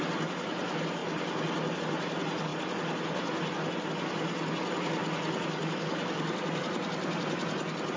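An 8-line V-fold facial tissue interfolding machine running: a loud, steady mechanical din with a constant hum and a fast, even clatter from its moving parts.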